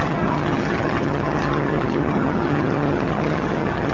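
Steady low rumbling noise with scattered faint crackles and clicks.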